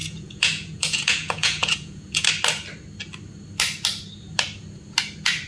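Irregular sharp crackles and clicks of the clear plastic protective film wrapped on an electric mosquito racket's handle, crinkling as fingers grip and turn it.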